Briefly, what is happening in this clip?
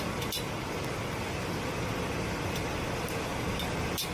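Steady rushing noise of a swollen, muddy river in flood.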